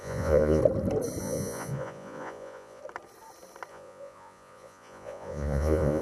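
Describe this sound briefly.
Scuba breathing through a regulator underwater.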